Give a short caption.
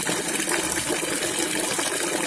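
Tap water pouring in a steady stream into a half-filled tub of water, splashing and gushing on the surface as the tub refills.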